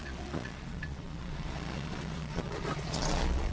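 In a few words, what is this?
jeep engine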